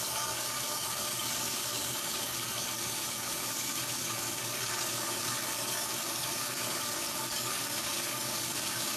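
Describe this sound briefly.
Water spraying steadily from a shower-style hose nozzle into a large stainless steel brewing kettle, splashing onto the water already in the bottom as it fills.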